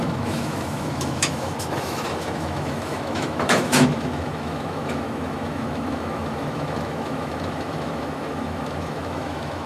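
Vintage Otis passenger elevator: a few light clicks, two sharp clunks about three and a half seconds in as the doors shut, then the steady hum of the car travelling between floors.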